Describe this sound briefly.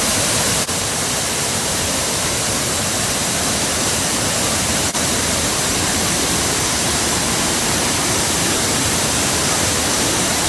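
Waterfall spilling over a concrete weir into a stream's plunge pool: a loud, steady rush of falling water.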